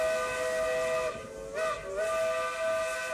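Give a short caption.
Vintage steam locomotive sounding its steam whistle.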